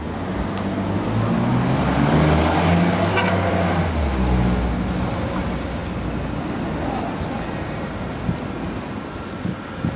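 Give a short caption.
A motor vehicle passes close by on the street.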